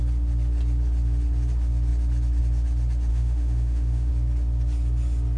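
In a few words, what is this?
pencil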